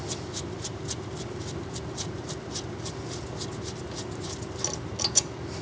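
Brake caliper slide pin bolt being unthreaded and taken out: faint, even metallic ticking about three times a second, with a couple of sharper metal clicks about five seconds in as the bolt comes free.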